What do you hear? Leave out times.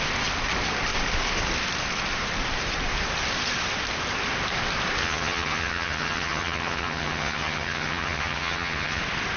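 Steady rain falling.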